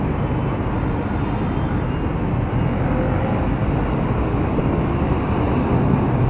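Yamaha Aerox 155 scooter's single-cylinder engine running steadily at low riding speed, mixed with road and wind noise.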